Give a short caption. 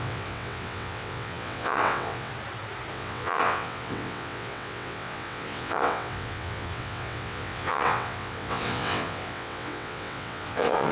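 Kitchen knife cutting peeled raw potatoes on a wooden cutting board.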